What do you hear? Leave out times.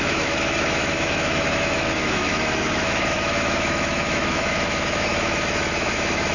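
Single-cylinder diesel engine running steadily, driving a wood grinding mill that turns scrap wood offcuts into sawdust.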